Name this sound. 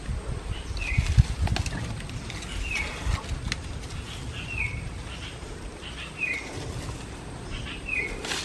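bird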